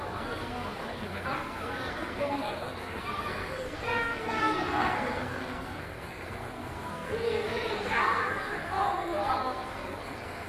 Taipei Expo Park - SoundWlak
Holiday Bazaar, Sony PCM D50 + Soundman OKM II